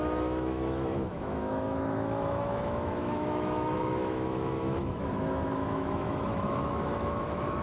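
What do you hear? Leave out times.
Lamborghini Gallardo's V10, fitted with a Tubi exhaust, at full throttle, heard from inside the cabin: the engine note climbs through the gears, with four quick E-gear upshifts that come further and further apart.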